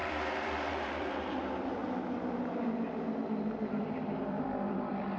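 Auto race motorcycles running at high revs together, several engines droning at once with their pitches shifting slightly.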